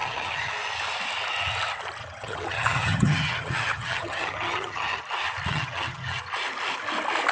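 Shallow water sloshing and splashing around a person's legs as he wades, with a few heavier splashes from his steps.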